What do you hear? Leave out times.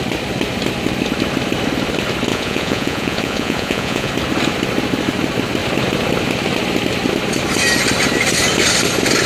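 Off-road trial motorcycle engines running and revving on a rough trail climb, with frequent sharp clicks and knocks over the engine sound.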